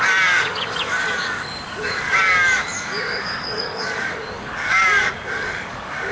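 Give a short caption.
Rooks at a rookery cawing, several birds calling harsh, repeated caws in quick succession, some overlapping.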